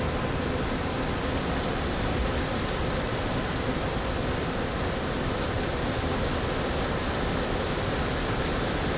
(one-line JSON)
{"title": "Ruše, Slovenija - flies", "date": "2012-07-08 15:00:00", "description": "flies in the woods", "latitude": "46.50", "longitude": "15.44", "altitude": "1020", "timezone": "Europe/Ljubljana"}